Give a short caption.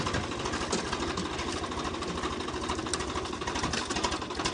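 Tractor diesel engine running steadily with a rapid, even beat.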